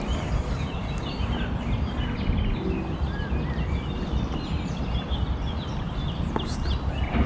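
Several small birds chirping and singing continuously, in many short quick phrases, over a steady low rumble on the microphone.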